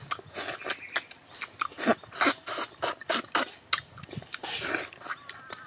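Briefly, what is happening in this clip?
Close-up eating sounds: people chewing, sucking and smacking their lips on braised chicken heads, with many quick, irregular wet clicks and crunches.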